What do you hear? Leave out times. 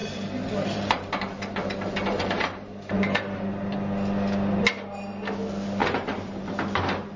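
Metalworking shop: a machine running with a steady electric hum, with many irregular metal knocks and taps from hand work on metal parts.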